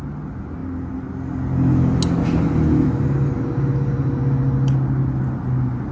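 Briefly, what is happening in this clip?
Amana mini fridge compressor humming as it tries to start.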